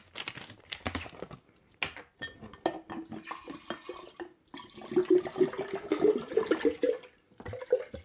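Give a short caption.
Grapefruit juice pouring from a plastic bottle into a glass pitcher in two long pours, the pitch rising as the pitcher fills. Before the pour the plastic bottle clicks and crackles as it is opened, and after it the bottle and pitcher knock and tap as they are handled and set down.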